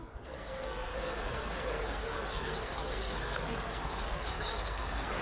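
A small songbird singing a long run of high-pitched, rapid trills and short notes, starting about half a second in and stopping near the end, over a steady background rush.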